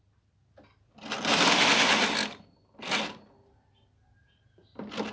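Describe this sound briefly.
Brother KH-831 punch-card knitting machine carriage pushed across the needle bed, row after row, knitting a two-colour pattern.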